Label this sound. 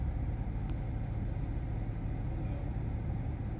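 vehicle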